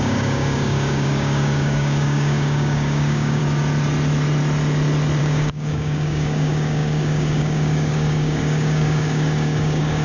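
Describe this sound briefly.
Speedboat engine running hard at a steady pitch over a rushing noise.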